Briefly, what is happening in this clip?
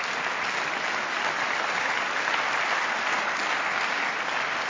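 A large seated audience applauding steadily, a sustained round of clapping.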